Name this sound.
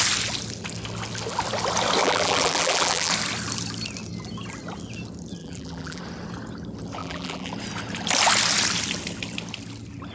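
waves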